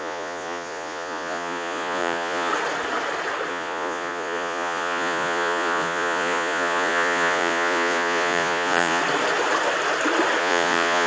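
A swollen, muddy stream rushing steadily: a dense, even sound of flowing water that grows a little louder towards the end.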